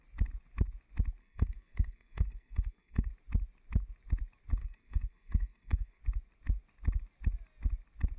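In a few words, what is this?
running footsteps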